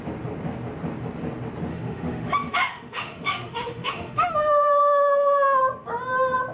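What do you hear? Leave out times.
Siberian Husky puppy howling and yipping.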